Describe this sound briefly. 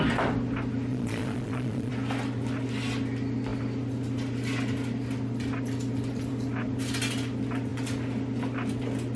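Household items being moved about in a coat closet: frequent light clicks and rustles.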